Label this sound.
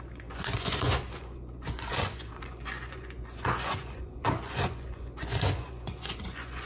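knife chopping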